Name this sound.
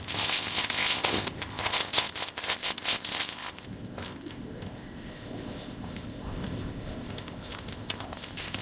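crinkling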